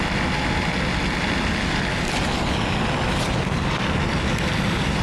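Steady outdoor noise with a buffeting low rumble, like wind on the microphone, and a few faint ticks.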